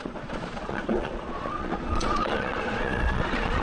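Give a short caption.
Wind buffeting the action-camera microphone while riding a mountain bike over rough ground, with scattered knocks and rattles from the bike.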